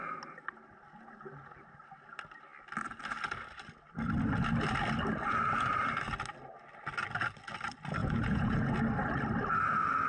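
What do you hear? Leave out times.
A diver breathing underwater in an irregular rhythm.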